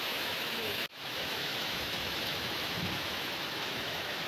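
Heavy rain pouring down onto a wet street, a steady even hiss that drops out for an instant about a second in.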